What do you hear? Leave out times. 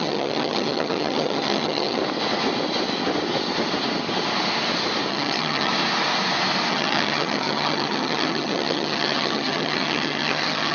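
Steady, loud jet whine and rush from a Boeing 747-400 freighter during pushback by a tow tug.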